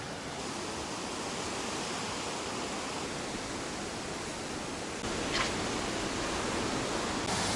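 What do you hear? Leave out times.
Rough sea surf breaking along a rock breakwater.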